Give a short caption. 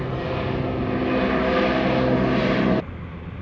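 A climbing De Havilland Canada Dash 8-400's Pratt & Whitney PW150A turboprops and propellers give a loud, steady drone with several propeller tones.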